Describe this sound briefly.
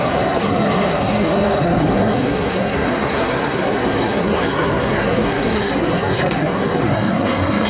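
Passenger train rolling slowly round a curve, a steady rumble of wheels on rail with a thin high-pitched wheel squeal.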